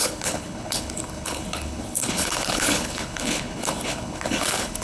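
Crisp packet crinkling in short, scattered crackles as a hand rummages inside it for a crisp at the bottom.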